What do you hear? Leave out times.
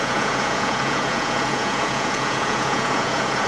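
Steady drone of a LAV III armoured vehicle's diesel engine running, heard from inside the hull.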